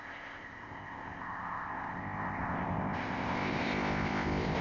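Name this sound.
train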